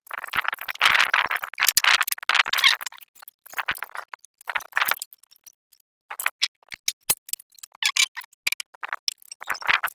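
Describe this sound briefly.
Sped-up sound of plastic heater-vent louvre slats being handled and fitted: scattered light clicks and taps.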